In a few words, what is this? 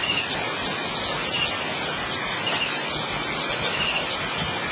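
animal call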